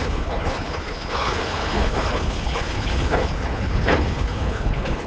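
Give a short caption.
Interior ride sound of a vintage electric railway car rolling along track: a steady low rumble with a few sharp clacks of the wheels over rail joints.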